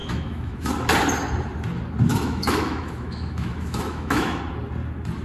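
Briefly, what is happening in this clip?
Squash rally.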